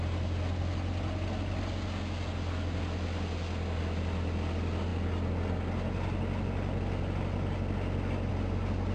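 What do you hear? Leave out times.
Guru Hindustan 'Missile Model' paddy thresher running.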